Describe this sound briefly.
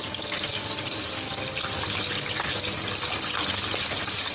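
Parboiled pork belly slabs sizzling in hot oil as they are laid one by one into the pan, with clicks of metal tongs.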